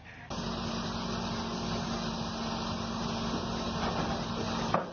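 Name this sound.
tipper truck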